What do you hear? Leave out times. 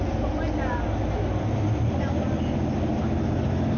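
Mercedes-Benz Citaro C2 city bus idling at a stop with a steady diesel engine note.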